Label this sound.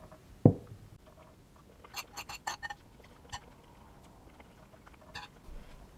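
cutlery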